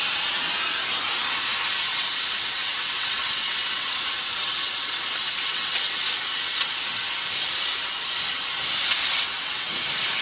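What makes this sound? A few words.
cutting torch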